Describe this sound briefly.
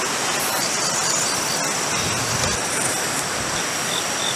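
Insects calling: a steady high-pitched trill.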